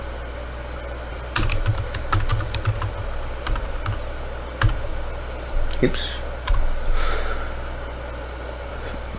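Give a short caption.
Typing on a computer keyboard: short bursts of a few key clicks at a time, with scattered single keystrokes in between.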